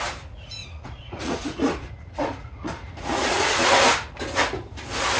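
Irregular rubbing and scratching noises, coming in short spells a second or two apart, like something being scraped or rubbed against wood.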